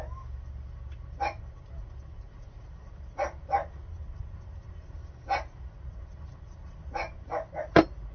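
A dog gives short whines and yips every second or two over a low steady hum. Faint gritty rattling comes from a glass salt shaker being shaken over the fish. There is a single sharp click near the end.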